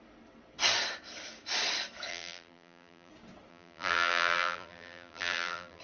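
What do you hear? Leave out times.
A man breathing hard in sharp gasps and hissed breaths through clenched teeth, about a dozen irregular breaths, while sitting in cold bath water: a shivering reaction to the cold.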